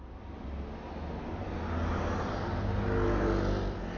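A car driving past close by on the road: engine and tyre noise swell to a peak about three seconds in, then ease off.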